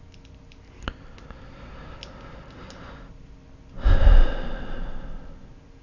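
A person's long sigh, breathed out into a close microphone about three and a half seconds in, after a few faint clicks.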